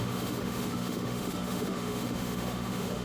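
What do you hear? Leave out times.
Flipper Edge Max magnetic algae cleaner scraping algae off the inside of an acrylic aquarium wall, in faint irregular strokes as it is pushed back and forth. A steady low mechanical hum runs underneath throughout.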